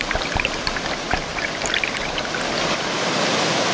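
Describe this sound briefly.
Mountain brook cascade rushing over ice-encrusted rocks: a steady rush of water.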